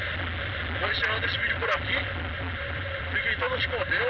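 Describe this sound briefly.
Motorcycle engine running steadily while riding in traffic, with a low hum and wind noise on the action camera's microphone.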